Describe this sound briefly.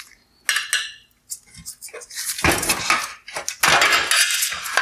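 Metal LED heat sinks and chrome-plated reflector pieces from a headlight knocking, clattering and clinking together as they are handled and pulled apart on a workbench.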